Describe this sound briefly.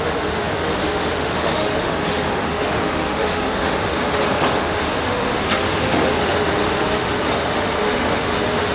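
A duct zipper (square-duct seam closing machine) running, its rollers folding and closing the seam of a galvanized sheet-metal duct as it passes through: a steady mechanical rattle and hum.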